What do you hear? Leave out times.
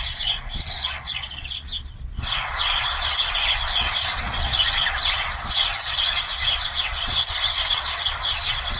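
Birds chirping over a steady background hiss.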